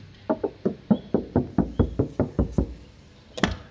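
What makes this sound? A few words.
knocking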